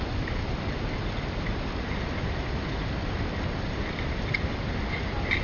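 Steady low outdoor rumble, such as wind on the microphone or distant traffic, with a few faint short high ticks near the end.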